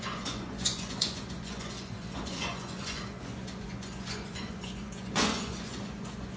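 Raccoons climbing and scrabbling on a wire cage: scattered light metallic clinks and rattles of claws on the bars, with a louder knock about five and a half seconds in.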